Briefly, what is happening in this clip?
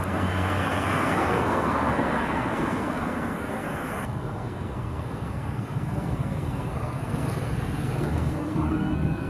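Street traffic noise.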